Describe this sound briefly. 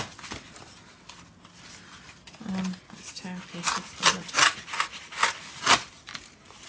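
Corrugated cardboard being torn by hand, strips ripped and peeled from its edge.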